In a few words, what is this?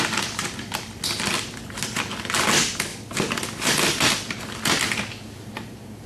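sack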